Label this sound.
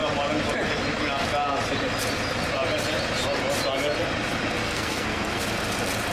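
people talking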